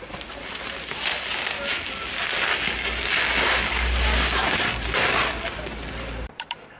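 Bubble wrap and plastic packaging rustling and crinkling in waves as a parcel is unwrapped by hand. Two sharp clicks near the end, then the sound stops suddenly.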